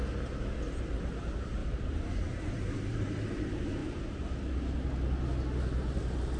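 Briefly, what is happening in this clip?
Street traffic with a motor vehicle's engine running close by.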